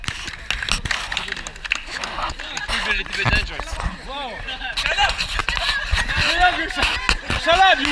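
Several people's voices chattering in a group, indistinct, with scattered sharp clicks.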